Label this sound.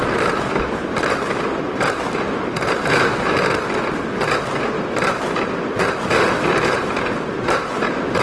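firecrackers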